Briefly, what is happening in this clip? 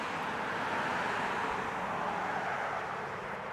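Road traffic: cars passing on the road by the railway bridge.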